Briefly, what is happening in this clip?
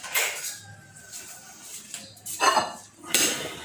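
Pans, plates and a serving utensil clattering and scraping in a few separate bouts.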